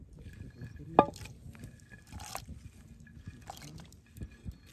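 Wet squelching and dripping as blanched tomatoes are skinned by hand and chopped vegetables are dropped into a pot of water. One sharp click, the loudest sound, comes about a second in.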